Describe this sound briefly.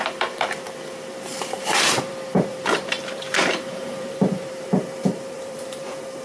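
Small hard-plastic clicks and taps as 1:18-scale action figures are handled, re-posed and set on a plastic floor-tile base: about a dozen irregular knocks.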